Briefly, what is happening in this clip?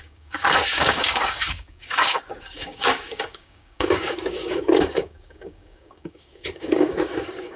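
Clear plastic bags holding grey plastic model-kit sprues crinkling as they are handled, in a series of bursts with short quiet gaps between.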